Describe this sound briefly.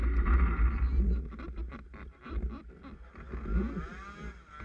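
Two-stroke 50cc engine of an MBK Mach G racing scooter with a Metrakit kit at high revs, its pitch dipping for corners and climbing again.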